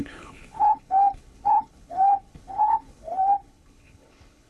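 A man whistling a short tune of six brief notes.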